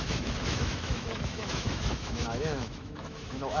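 Wind buffeting the microphone outdoors, under indistinct voices, with a short laugh near the end.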